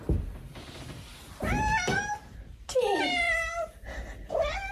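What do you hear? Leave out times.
Maine Coon kitten meowing repeatedly, about seven short rising-and-falling meows with gaps between them. She is begging for her food.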